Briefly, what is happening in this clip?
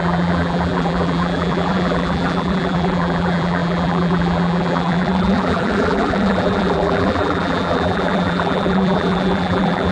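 Onboard sound of a radio-controlled FPV plane's electric motor and propeller in flight: a steady drone with a thin high whine above it over rushing wind noise.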